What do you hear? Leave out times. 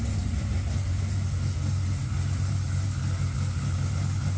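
Fuel-injected V8 firing up on a push-button starter.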